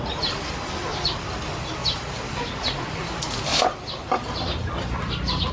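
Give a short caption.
A cleaver chopping into a pineapple on a wooden board.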